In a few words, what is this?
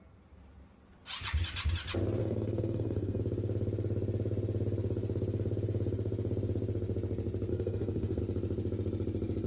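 motorcycle engine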